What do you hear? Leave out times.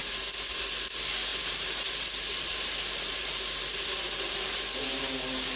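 Onion frying in oil in a pan on the stove, a steady sizzle.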